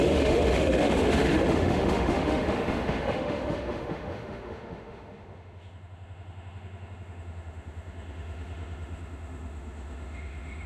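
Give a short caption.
A freight train of hopper cars rolling past at close range, steel wheels clattering over the rail joints with a continuous rumble and rattle.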